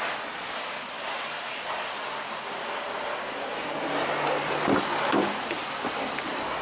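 Ford Mondeo estate's rear door being opened: two sharp clicks of the handle and latch about half a second apart, a little past the middle, then a smaller click, over a steady background hiss.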